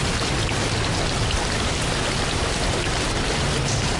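Steady background rain: a soft, even hiss with a few faint scattered drop ticks.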